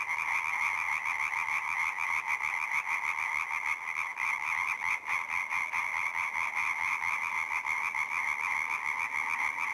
Meline, frogs
april peak frogs
Primorsko-Goranska županija, Hrvatska